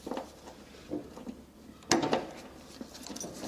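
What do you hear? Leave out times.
Gloved hands fitting a filling valve onto brass boiler isolation valves and copper pipe tails: scattered small clicks, knocks and rubbing of metal fittings and gloves.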